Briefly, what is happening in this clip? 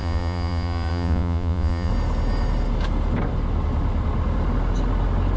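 Cessna 150's Continental O-200 four-cylinder engine and propeller running at low power, heard from the cockpit through approach, touchdown and rollout.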